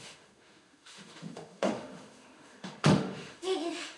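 Two sharp knocks about a second apart, the second the louder, with low rustling between them; a short voice sound follows near the end.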